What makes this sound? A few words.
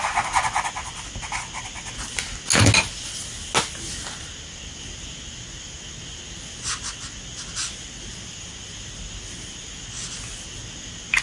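colored pencil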